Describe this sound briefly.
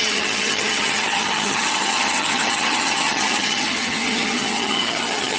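Pressure washer running: high-pressure water jets hissing steadily against the backhoe loader's radiator core, blasting out the fiber dust that clogs its fins, over the constant hum of the washer's motor.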